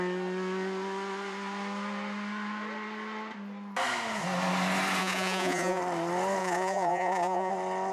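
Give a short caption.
Rally car engines revving hard as the cars drive past on a stage. The engine pitch rises and falls as each car accelerates and lifts off.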